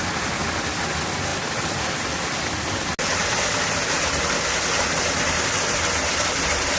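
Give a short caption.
Creek water pouring over a small waterfall ledge.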